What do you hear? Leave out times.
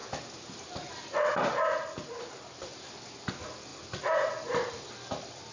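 Wooden pestle pounding cooked bananas in a stainless steel pot.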